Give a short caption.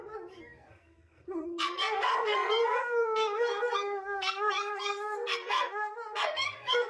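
An Alaskan Malamute howling in long drawn-out howls, together with a Pomeranian-Chihuahua mix joining in with many short high yips and barks.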